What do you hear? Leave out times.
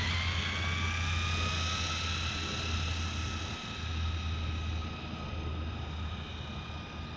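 Arrma Granite RC truck's stock BLX 3200 kV brushless motor and gears whining at full throttle on 6S in a top-speed pass.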